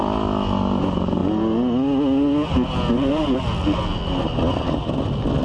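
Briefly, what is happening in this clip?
Off-road motorcycle engine heard close up from on the bike, revving up and down without pause as the rider accelerates and backs off over rough ground.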